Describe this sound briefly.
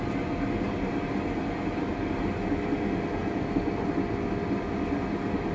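Caterpillar D6 bulldozer's diesel engine running steadily with its tracks rattling, heard from inside the cab while the machine pushes trash.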